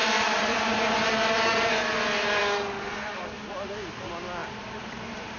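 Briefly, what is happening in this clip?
A pack of Junior TKM racing karts' two-stroke engines revving hard as they pass close by, many pitches rising and falling over one another.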